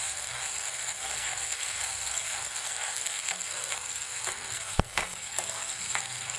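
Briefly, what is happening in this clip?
Ground onion paste sizzling steadily in hot oil while a plastic spatula stirs it around a non-stick pan.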